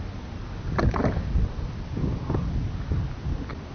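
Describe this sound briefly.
Knocks and clatters of gear being handled aboard a fishing kayak over a low steady rumble.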